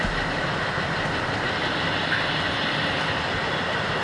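HO scale model diesel locomotives and freight cars running past, with a steady engine-like rumble.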